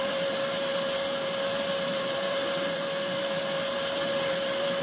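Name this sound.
vacuum cleaner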